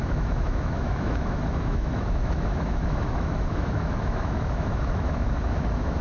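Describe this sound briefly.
Steady low rumble of outdoor ambience, even throughout with no distinct events.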